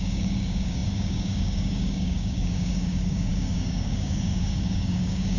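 Steady low drone of spray booth ventilation with the even hiss of a gravity-feed paint spray gun's air as it sprays paint onto a car panel.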